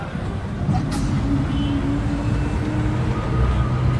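A bus engine running, heard from inside the passenger cabin: a steady low drone with rumble, a sharp click about a second in, and the engine note settling lower near the end.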